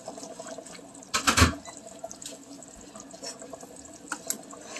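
Pot of chicken broth heating on an electric stove and coming to the boil, with faint bubbling and dripping and a few small ticks. A brief knock about one and a half seconds in.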